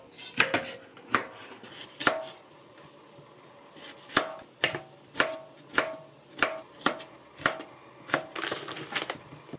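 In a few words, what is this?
knife chopping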